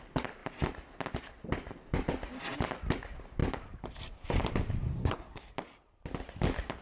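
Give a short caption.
Category 2 consumer firework batteries firing in quick succession: a dense, unbroken string of launch thumps and bursting bangs, with crackling from the stars.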